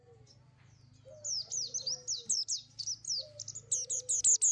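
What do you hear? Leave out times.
Mountain white-eyes (pleci montanus) chattering noisily in fast clusters of high twittering chirps with brief pauses between bursts: a lure (pikat) recording for white-eyes.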